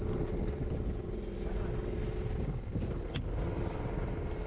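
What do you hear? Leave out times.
Engine on a fishing boat running steadily with a constant hum.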